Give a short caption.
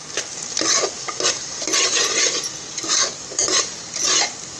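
A metal spoon stirs and scrapes thick masala gravy against the sides and bottom of an aluminium pressure cooker in irregular strokes, which keeps the masala from catching and burning on the bottom.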